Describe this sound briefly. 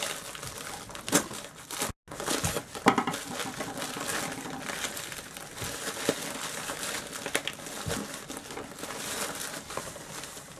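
Plastic mailer bag crinkling and tearing as it is opened by hand, with rustling as small cardboard boxes are worked out of it; the crinkling comes and goes in uneven handfuls throughout.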